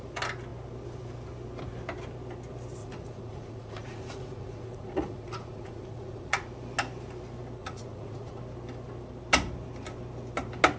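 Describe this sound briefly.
Irregular small plastic clicks and taps as the new switch membrane's ribbon-cable connectors are worked into their sockets on a Whirlpool gas range's control board.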